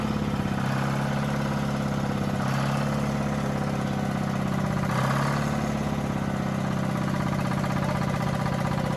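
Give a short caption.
Old diesel engine on a run stand, running steadily while ether starting fluid is sprayed into it to keep it going.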